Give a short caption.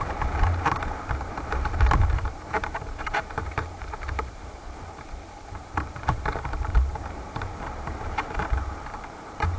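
Wind rumbling on a helmet camera's microphone, with an irregular clatter of knocks and rattles from a mountain bike riding fast down a rough, stony dirt trail.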